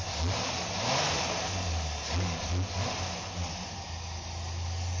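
A 1984 Chevy S-10's 2.8-litre V6, fed by a Holley 390 cfm four-barrel carburetor, revved by hand at the throttle linkage in several quick blips, then settling back to a steady idle near the end. The engine is still cold.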